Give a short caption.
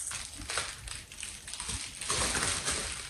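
Clear plastic packaging bags and a bubble-wrap pouch crinkling and rustling as they are handled and unwrapped, in uneven spurts with short pauses.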